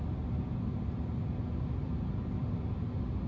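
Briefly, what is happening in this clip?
Steady in-cabin drone of an Embraer E175 in flight on approach: the airliner's GE CF34-8E turbofan engines and the rush of air past the fuselage, an even low roar with one steady hum, unchanging throughout.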